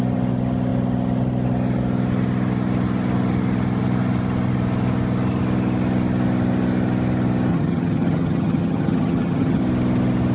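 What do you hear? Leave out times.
Light aircraft's piston engine and propeller running at a steady cruise power, heard inside the cabin in flight as a loud, even low drone.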